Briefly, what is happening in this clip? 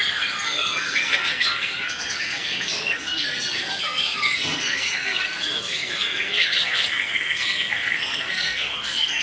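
Many caged white-rumped shamas (murai batu) singing at once in competition: a dense, unbroken overlap of short whistled and chirping phrases.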